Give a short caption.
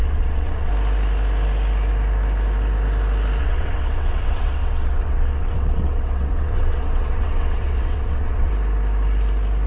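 Steady, unchanging mechanical drone with a heavy low rumble and a faint steady tone above it, like a motor running at constant speed.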